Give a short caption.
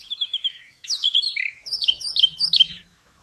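Brown rock chats calling: clusters of short, high chirps and whistles at intervals.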